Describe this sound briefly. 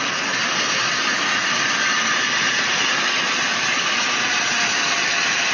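Model railway train running on the layout: its small electric motor and the wheels of its wagons rattling along the track.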